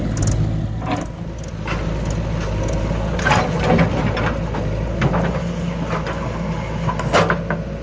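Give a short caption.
Diesel engines of a Swaraj 744 FE tractor and a JCB backhoe loader running steadily, with a wavering whine coming and going as the backhoe works.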